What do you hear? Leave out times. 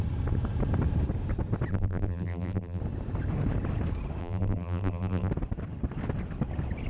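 Motorcycle running on the road, its engine note holding steady under heavy wind noise buffeting the microphone.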